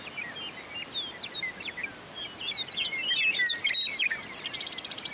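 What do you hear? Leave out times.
Meadowlarks singing.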